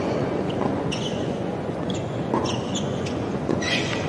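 Tennis rally on a hard court: a ball struck by rackets twice, about a second apart and a half, with short high-pitched sneaker squeaks as the players move between shots.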